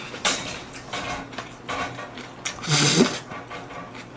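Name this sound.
eating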